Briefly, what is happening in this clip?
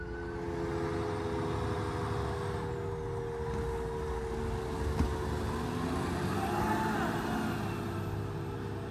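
Emergency vehicle siren in a wail: a quick rise to a high pitch.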